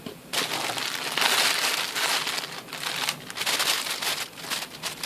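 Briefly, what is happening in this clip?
Plastic wrapper of a pack of cotton wool crinkling as it is handled.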